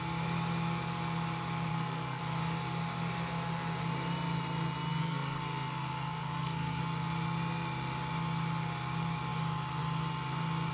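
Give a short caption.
Electric motors and propellers of a multirotor model aircraft hovering, heard from a camera mounted on the craft itself: a steady buzz with a high whine holding an even pitch.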